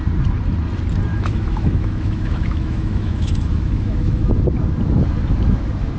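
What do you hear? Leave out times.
Wind buffeting the microphone outdoors: a steady, uneven low rumble, with a few faint clicks.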